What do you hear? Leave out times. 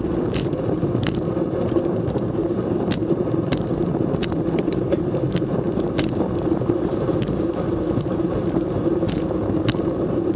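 Rolling noise of a bicycle on a concrete road, picked up by a camera mounted on the bike: a steady rushing hum with frequent small clicks and rattles.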